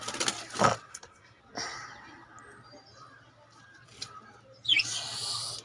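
Budgies on a perch: a quick flutter of wings in the first second, a few faint chirps, then a short harsh, raspy chatter about five seconds in.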